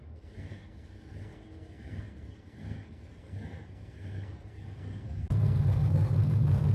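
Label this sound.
monster truck engine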